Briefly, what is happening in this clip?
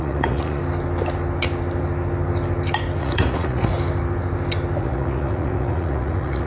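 A person eating instant noodles and bakso meatballs.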